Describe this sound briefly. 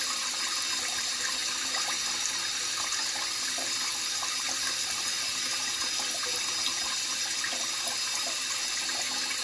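Tap running steadily into a stainless steel sink partly filled with water: an even splashing hiss.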